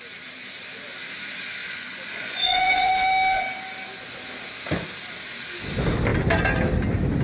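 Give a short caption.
Steam railway sounds.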